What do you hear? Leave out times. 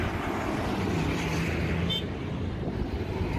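Diesel tractors driving past one after another.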